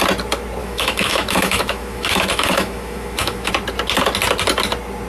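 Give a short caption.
Typing on the NCR PC4's keyboard: quick runs of key clicks in short bursts with brief pauses between them.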